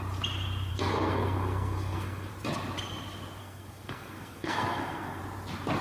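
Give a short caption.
Tennis balls struck by rackets and bouncing on an indoor hard court.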